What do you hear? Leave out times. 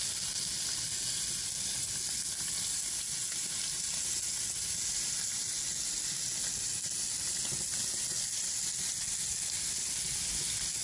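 T-bone steaks sizzling on a hot ridged grill pan on a barbecue: a steady, high hiss of fat and juices frying.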